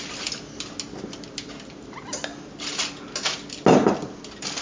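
Silicone basting brush dabbing and spreading sauce over bread lying in aluminium foil, with small scattered clicks and foil crinkles, and one sharp knock about four seconds in.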